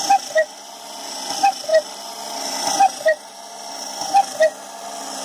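Cuckoo bellows in a homemade electric cuckoo clock, driven by a 12 V DC motor through wooden flywheels, calling "cuckoo" over and over: a higher note, then a lower one, about every 1.3 seconds. A steady mechanical whir runs between the calls. No regulator yet governs how often or how long it calls, so it repeats without pause.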